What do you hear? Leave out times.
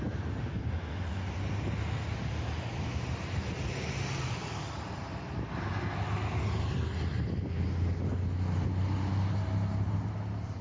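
Road traffic passing close by: cars and trucks drive past one after another, their tyre and engine noise swelling and fading.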